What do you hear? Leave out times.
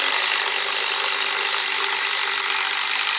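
DeWalt 20V XR cordless impact driver boring through a wooden beam with a spiral-fluted hex-shank auger bit. The motor runs at a steady speed, with a high whine over the bit chewing through the wood.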